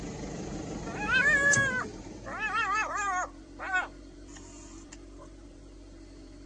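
An animal's high, wavering whining calls: one long call about a second in, then a quick run of three or four shorter calls, ending about four seconds in.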